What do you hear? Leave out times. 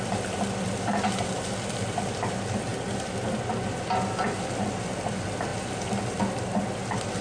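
Cooking at a gas stove.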